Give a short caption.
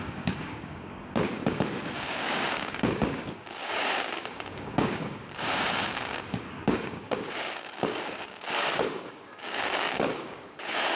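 Fireworks display.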